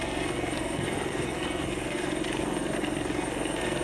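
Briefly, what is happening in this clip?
Steady low mechanical hum, like an idling engine.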